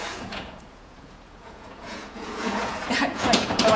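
A hand tool scraped against the surface of a painting panel. There is one scrape at the start, then a quicker run of scraping strokes that grows louder over the last two seconds, as wet paint is worked off so the area can be repainted.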